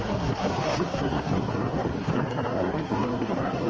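Coast Guard helicopter's rotor and turbine noise, a steady rumble that grows duller about a second in as it flies farther off, mixed with wind buffeting the microphone.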